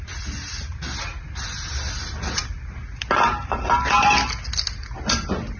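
Aerosol spray can of WD-40 hissing in three short bursts onto a bare aluminium LS engine block, then several metal clinks and knocks of the can and tools against the block, and another spray hiss near the end.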